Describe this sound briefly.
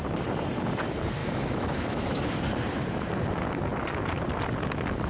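Wind buffeting the microphone of a moving motorcycle, a steady rushing noise with the ride's road and engine noise underneath.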